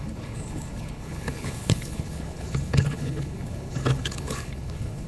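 Street cats crunching dry food off pavement: scattered faint crunches and clicks, with a few louder ones in the middle, over a low steady rumble.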